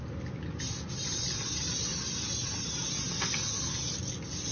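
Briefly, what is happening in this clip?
Tabletop decorative water fountain running: water trickling and splashing into a pebble-filled bowl as a steady hiss that drops out briefly several times, over a low steady rumble.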